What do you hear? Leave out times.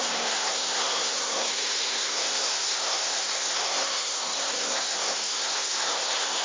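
Kärcher K2 Compact electric pressure washer.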